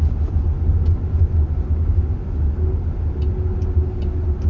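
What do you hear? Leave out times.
Cabin noise of a Jaguar I-PACE electric car driving: a steady low tyre and road rumble.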